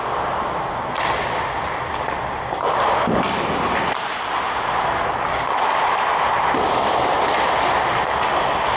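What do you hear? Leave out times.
Ice hockey play: a steady scraping hiss of skate blades on the ice.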